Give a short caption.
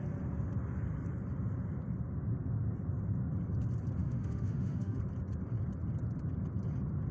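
Steady road and engine noise of a car driving at speed, heard from inside the cabin as a continuous low rumble.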